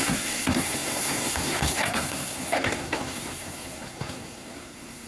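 Mountain bike riding over rock: a steady hiss of tyres and air with scattered knocks and clicks from the bike. It fades away over the last couple of seconds.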